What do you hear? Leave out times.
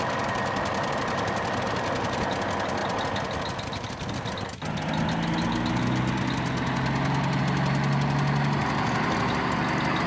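Heavy vehicle engine running, its pitch shifting up and down.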